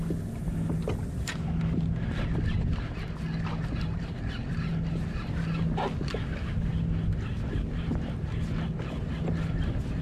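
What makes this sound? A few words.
boat engine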